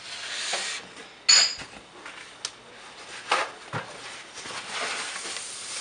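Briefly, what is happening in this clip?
Gloved hands moving plastic pitchers, paper towel and a wooden soap mold with a plastic divider about on a steel worktop.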